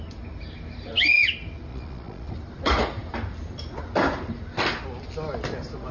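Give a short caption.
Scattered clicks, knocks and rustling of people moving between the seats of a car with its doors open and buckling and unbuckling seat belts.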